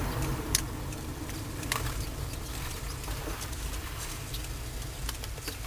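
Car cabin noise while driving: a steady low rumble of engine and tyres on the road, with a few short sharp clicks.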